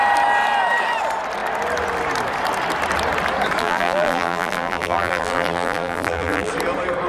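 Large stadium crowd cheering and applauding, with many hands clapping. Long held shouts ring out at the start and die away about a second in.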